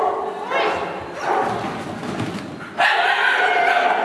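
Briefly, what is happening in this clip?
A Groenendael (Belgian Shepherd) barking repeatedly during an agility run, mixed with a person's shouted commands.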